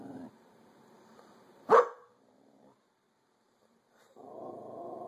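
An agitated dog growling low and steadily, then one sharp, loud bark about two seconds in. After a short silence, the low growling starts again near the end.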